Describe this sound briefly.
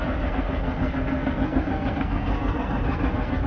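Antique farm tractor engines idling.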